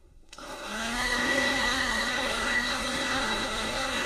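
Electric hot-air heat gun switched on about half a second in: its fan spins up to a steady whine over a rush of air, then it is switched off just before the end. It is shrinking heat-shrink sleeving over the mains input lead's joint.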